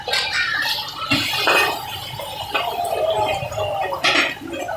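Hot water poured from a metal jug into a large cauldron of cooking meat, hissing and splashing against the hot pot as it boils up, with a few sharp metal clinks. This is the stage of adding hot water to the meat so that it stays tender.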